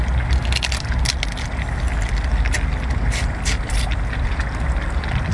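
Wet eating sounds of a cooked crab being bitten and sucked from the shell: a few sharp cracks and smacking clicks, over a steady low rumble of wind on the microphone.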